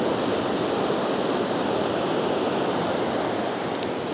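Steady rush of fast-flowing, flood-swollen creek water.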